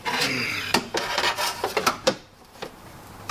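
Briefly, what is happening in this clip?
Hand tools and parts clunking, clicking and scraping in a car's engine bay as a component is worked loose, with irregular knocks over a steady low hum.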